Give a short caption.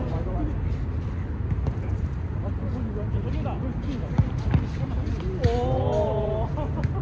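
Futsal game.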